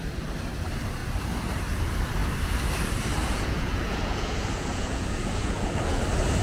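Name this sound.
wind and waves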